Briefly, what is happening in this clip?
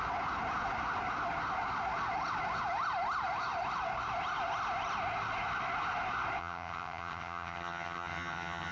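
Emergency vehicle sirens.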